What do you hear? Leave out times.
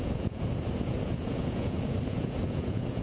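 Steady wind rush on the microphone over the even drone of a Honda Varadero 1000's carburetted V-twin as the motorcycle cruises at road speed.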